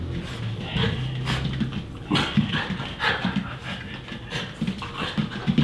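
Small Mameshiba dogs panting excitedly, in short irregular breathy bursts.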